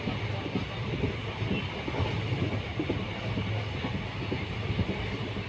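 Indian Railways passenger coach running along the track: a steady rumble of wheels on rail with many small, irregular knocks and rattles from the carriage, heard from inside at an open window.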